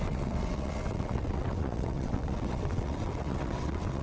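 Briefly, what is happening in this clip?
KTM Duke 200 BS6's single-cylinder engine accelerating from low speed through the gears, rising in pitch several times between upshifts and growing louder as the bike picks up speed.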